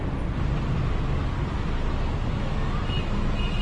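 Diesel truck engine running steadily at low revs from inside the cab as the truck rolls slowly.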